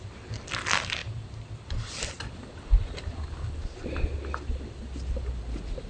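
Paper towels and a plastic bag rustling and crinkling as gloved hands press and pat them onto a raw steak to blot it dry, with two louder rustles about a half and two seconds in and softer crinkles between.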